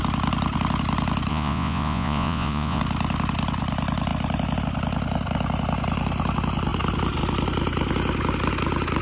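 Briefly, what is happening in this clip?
Harley-Davidson Night Rod Special's liquid-cooled 1250 cc Revolution V-twin running through exhausts fitted with Daytona inner silencers and extra glass-wool packing: a steady idle.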